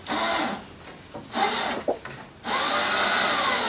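Cordless drill turning a screw in a plywood panel, running in three short bursts, the last and longest with its motor pitch rising and then falling.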